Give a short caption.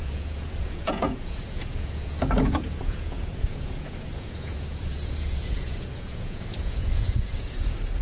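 A steady low hum of a small running engine under a continuous high insect trill.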